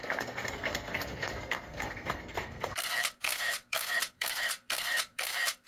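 Camera shutter clicking: a dense, irregular spatter of clicks, then from about halfway a steady rapid series of shutter releases, about three a second.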